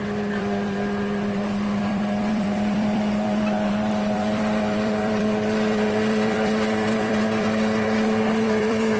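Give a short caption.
Jet ski engine running at speed.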